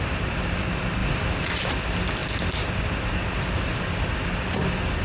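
Trading cards being handled: a few short rustles and light taps of cards on a tabletop mat over a steady low room hum, the sharpest tap about four and a half seconds in.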